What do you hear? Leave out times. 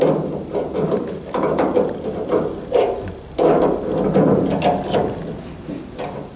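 Irregular small clicks and scrapes of glass and metal as a new glass fuel sediment bowl is worked into its wire bail clamp and snugged up with the thumb screw.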